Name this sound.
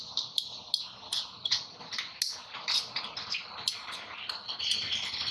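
pliers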